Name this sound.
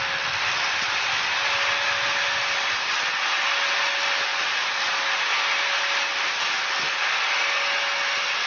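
angle grinder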